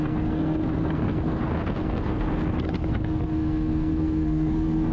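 Jet ski engine running under way with a steady drone, its pitch creeping up slightly, with wind buffeting the microphone.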